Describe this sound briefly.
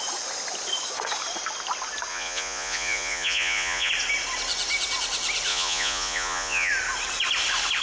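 Tropical forest ambience.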